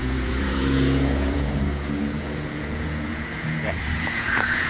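A light pickup truck's engine running as it passes close by, loudest about a second in and then fading, over the steady noise of street traffic.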